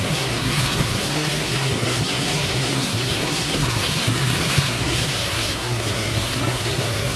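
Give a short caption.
Steady ambient drone soundtrack: a low sustained hum under a wash of hiss-like noise.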